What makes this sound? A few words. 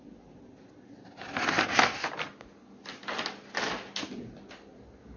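stirring spoon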